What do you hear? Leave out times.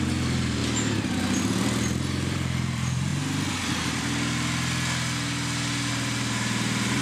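Gravely garden tractor's engine running at a steady speed while it pushes snow with a front plow blade, its tone swelling and shifting as the tractor moves back and forth.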